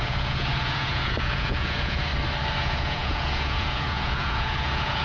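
Steady low rumble and hiss of outdoor background noise with a faint steady hum, the low end buffeting unevenly like wind on the microphone.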